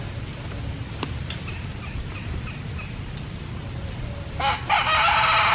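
Chickens foraging with a few faint soft clucks, then near the end a rooster crows loudly: a brief stutter followed by one long drawn-out crow.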